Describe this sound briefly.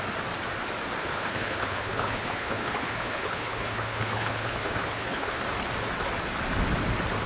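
Steady heavy rain falling.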